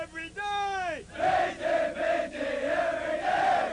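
One man's drawn-out shouted call that drops in pitch at its end, then a platoon of Marine recruits shouting back together in unison for about two and a half seconds.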